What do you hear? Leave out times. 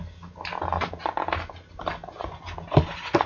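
A large hardcover picture book being handled and shifted close to the microphone: paper rustling.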